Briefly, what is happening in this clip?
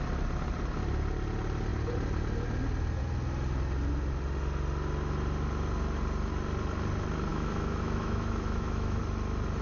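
A vehicle engine running under steady wind rumble on the microphone, its pitch rising and falling with speed.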